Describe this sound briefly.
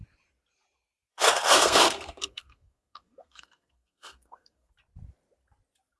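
Shallow muddy field water splashing and sloshing as someone wades and gropes for snails by hand.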